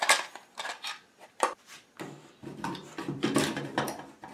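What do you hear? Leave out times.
Plastic shredder housing being pulled apart and handled: an irregular run of hard plastic clicks and knocks.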